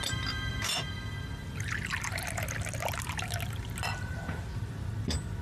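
Porcelain tea set clinking on a tray as it is set down, with a few sharp clinks, and tea pouring from a porcelain teapot into a cup for about two seconds near the middle.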